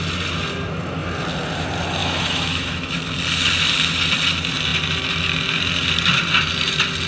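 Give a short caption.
Hyundai wheeled excavator's diesel engine running steadily, with the brush mulcher head on its boom grinding through roadside brush.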